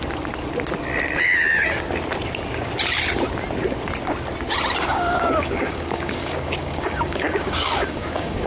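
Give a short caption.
Mallard ducks quacking at intervals, mixed with other bird calls, some sliding down in pitch. Scattered small clicks sound throughout.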